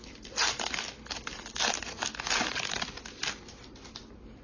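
Panini Contenders football card pack's wrapper crinkling and tearing as it is ripped open by hand, in irregular crackles that die down after about three and a half seconds.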